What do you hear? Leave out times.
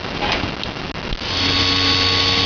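Small 10 rpm geared motor of a homemade electric telescope focuser, run on 4.5 V, turning the focuser through a rubber roller, with a steady whine and hiss.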